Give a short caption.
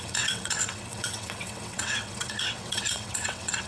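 Metal spoon scraping and tapping inside a small glass, with many irregular sharp clinks, as onion paste is emptied into a pot of cooking tomato masala.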